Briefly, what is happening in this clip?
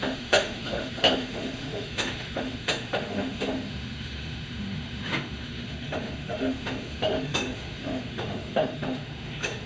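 Metal spoon stirring and scraping rice and meat in a stainless steel pot, with many sharp clinks against the pot's sides over a steady light sizzle.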